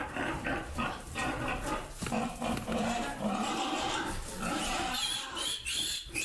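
Piglets squealing as they are chased and caught, mixed with the loud grunting of their upset sow. The calls run on without a break, with the shrillest squeals toward the end.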